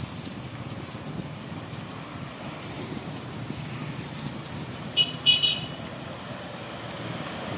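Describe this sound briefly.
Road traffic.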